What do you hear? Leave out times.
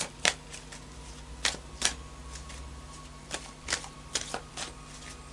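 A tarot deck being shuffled by hand: a run of irregular sharp card slaps and clicks, some in quick clusters.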